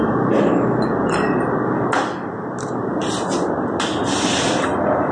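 Meat cleaver chopping a whole raw chicken on a wooden chopping block: a sharp chop about one and a half seconds in and another near the end, with softer hissy cutting sounds between, over steady background noise.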